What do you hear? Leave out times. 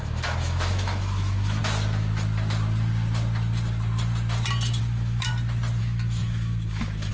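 A low, steady engine drone from a vehicle, its pitch shifting up and down a few times. Faint voices sound early on and scattered sharp clicks and knocks come later.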